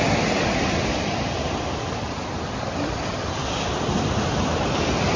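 Ocean surf washing onto the beach in a steady rushing hiss, with wind rumbling on the microphone.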